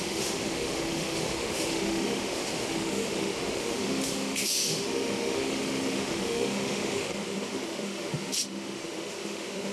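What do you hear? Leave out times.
A steady machine-like hum.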